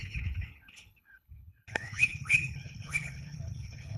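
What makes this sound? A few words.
tractor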